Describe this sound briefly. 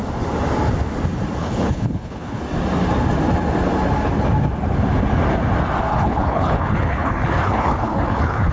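Intermodal freight train of container and swap-body wagons rolling past, with steady wheel-on-rail noise and occasional knocks from the wagons.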